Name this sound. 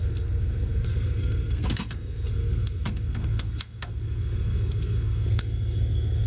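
rumble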